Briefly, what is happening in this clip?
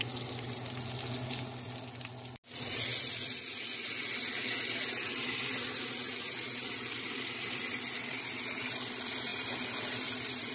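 Salmon fillet frying in oil in a nonstick pan.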